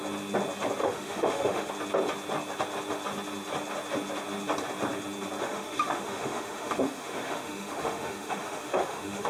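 Front-loading washing machine running a wash: a steady motor hum with irregular clunks and clicks as the laundry tumbles in the turning drum.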